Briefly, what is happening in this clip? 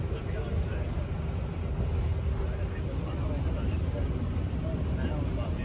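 Intercity bus engine and road noise heard from inside the cabin while driving at speed: a steady deep drone.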